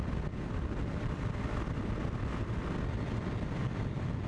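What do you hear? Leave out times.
Yamaha Fazer motorcycle cruising steadily at about 100 km/h: a constant engine drone mixed with wind rush, with no change in throttle.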